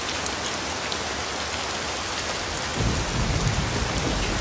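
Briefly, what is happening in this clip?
Steady rain falling, an even hiss of drops on hard surfaces.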